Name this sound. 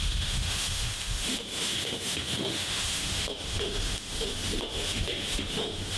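wok stir-fry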